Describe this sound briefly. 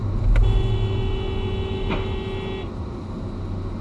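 Steady low rumble of a car's engine and tyres heard from inside the cabin.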